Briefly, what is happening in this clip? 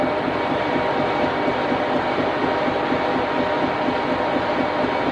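Steady machinery drone on a stern trawler's working deck, with a few constant humming tones over an even rumble.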